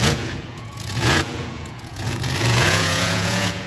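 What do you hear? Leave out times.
Monster truck engine revving hard, easing off.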